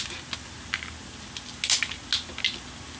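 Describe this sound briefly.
Boiled crab shell being cracked and peeled apart by hand: sharp snaps and crackles at irregular intervals.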